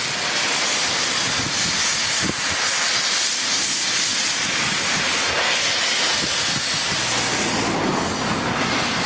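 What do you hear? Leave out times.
Narrow-gauge steam locomotive pulling a train away, a loud steady hiss of escaping steam throughout.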